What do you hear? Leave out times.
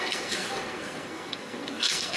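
A theatre audience laughing.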